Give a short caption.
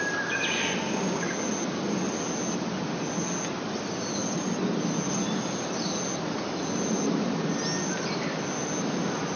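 Outdoor ambience by a forest pond.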